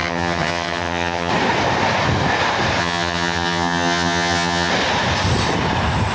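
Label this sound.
train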